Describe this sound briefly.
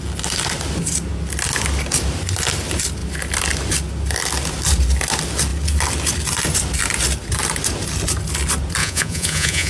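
Slime coated in silver foil flakes being pressed and stretched, giving irregular crackling, crinkling crunches.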